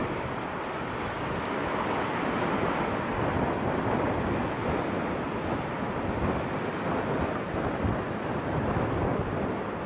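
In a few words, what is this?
water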